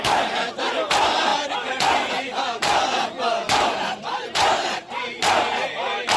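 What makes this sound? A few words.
chest beating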